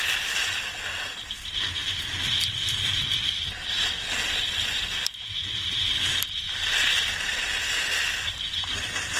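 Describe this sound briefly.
Skis carving and scraping over groomed snow through a run of linked turns, the hiss swelling and dipping with each turn, over a low rumble of wind on the microphone.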